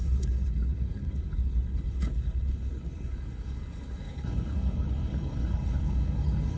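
Steady low rumble of a vehicle driving through city traffic, with a car horn honking briefly near the end.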